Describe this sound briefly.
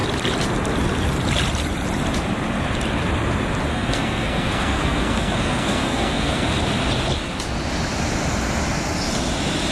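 Ocean surf breaking and water sloshing close around a camera held at the water's surface, with wind on the microphone: a loud, steady rush of noise.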